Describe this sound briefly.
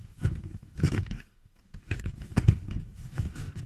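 Large hard-plastic footwell trim cover of a Peugeot 308 being handled and pressed back into place: irregular knocks, scrapes and clicks of plastic against plastic and carpet.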